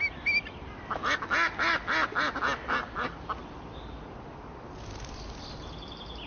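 A few short rising bird chirps, then white domestic geese honking in a quick run of calls lasting about two seconds. A brief hiss follows near the end.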